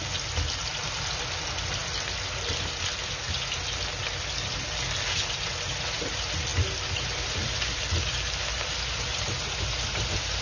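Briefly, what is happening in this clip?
Kefta (minced-meat patties) sizzling steadily as they shallow-fry in oil in a pan. A few light clicks of a metal fork against the pan are heard as the patties are turned.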